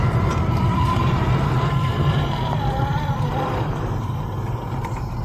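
Class 2 RC rock crawler's electric drivetrain whining as it crawls over rock, the whine wavering up and down in pitch with the throttle. It eases off a little near the end.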